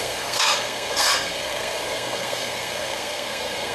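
A 100-watt light bulb being screwed into its socket to add load: a sharp click about half a second in and a softer scrape just after a second. Steady fan noise runs underneath.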